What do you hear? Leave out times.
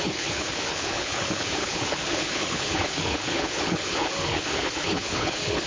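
Loud teenmaar band drumming in a fast, steady beat, sounding harsh and noisy.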